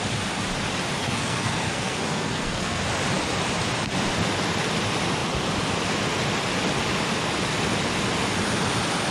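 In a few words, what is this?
creek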